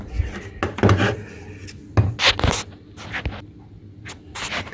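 Handling noise: a scatter of soft knocks, taps and rubbing as hands move the camera and a soldering gun and meter on a workbench.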